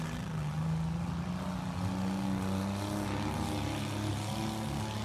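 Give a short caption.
Compact demolition-derby car engine running hard, its note climbing slowly in pitch under a loud rushing noise.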